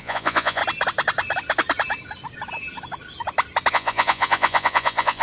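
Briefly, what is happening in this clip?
White-breasted waterhen calling.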